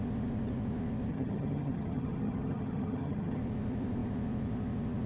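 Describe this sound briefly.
A steady machine hum runs throughout.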